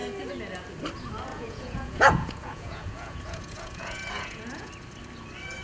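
Waterfowl calling in an enclosure, with one loud, sharp call a little past two seconds in, and quieter calls around it.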